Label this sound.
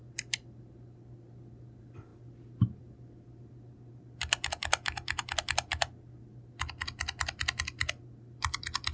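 keyboard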